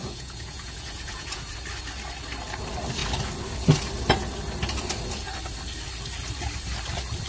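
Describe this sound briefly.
Kitchen tap running steadily into a stainless steel sink during hand dish-washing.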